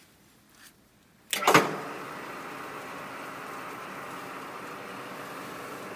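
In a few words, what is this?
lathe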